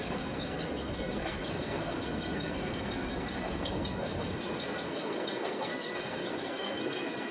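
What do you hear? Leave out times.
Freight cars rolling past a grade crossing: a steady rumble and clatter of steel wheels on the rails, with a thin steady tone above it. The crossing's Griswold mechanical bells ring throughout, as they do for the whole activation.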